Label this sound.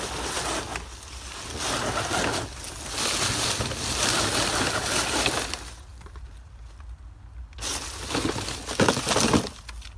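RC car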